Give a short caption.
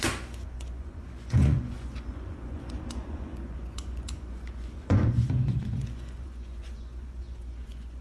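Hands working a grosgrain ribbon bow on a metal duck-bill hair clip: irregular sharp clicks and taps spread through, with soft rustling of the ribbon between them.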